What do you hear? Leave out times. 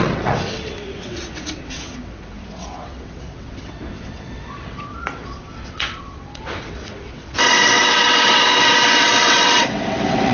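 A few light clicks and taps of metal knife fittings being handled.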